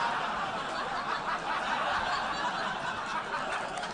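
Audience laughter from a crowd, a big steady wave that eases off a little toward the end.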